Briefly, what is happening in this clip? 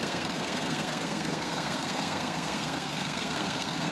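Twin radial piston engines of a Douglas A-26 Invader running steadily at taxi power, propellers turning, as one dense, unchanging drone.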